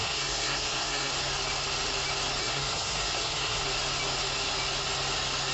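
Creality Ender 3 3D printer running mid-print: a steady hum and whir from its cooling fans and stepper motors as the print head traces the walls of the part.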